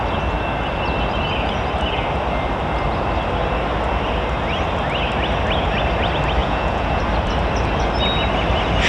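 Diesel locomotive of an approaching freight train rumbling steadily, with short high chirps above it. A brief burst of hiss comes near the end.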